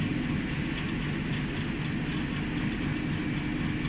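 Steel ball rolling mill with spiral-grooved rolls running: a steady mechanical drone with a constant hum from its drive, and no hammer blows or impacts.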